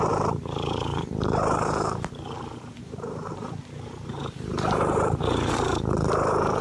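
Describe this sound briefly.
Domestic cat purring close to the microphone, swelling and fading in a steady rhythm.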